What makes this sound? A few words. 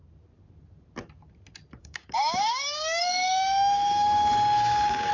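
toy siren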